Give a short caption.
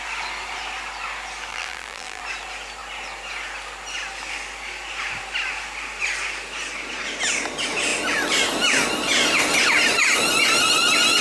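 ScotRail Class 380 Siemens Desiro electric multiple unit running past close by. It starts faint.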